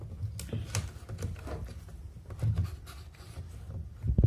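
Light handling noises of hands moving wires and connectors on a TV circuit board: scattered soft clicks and rubbing, with a louder knock near the end.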